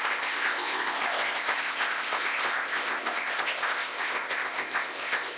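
A room full of people clapping steadily, applauding a newly married couple.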